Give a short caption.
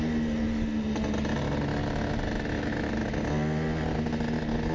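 Racing-tuned two-stroke Vespa scooter engine under way, its pitch climbing and dropping several times as it is revved through the gears and eased off.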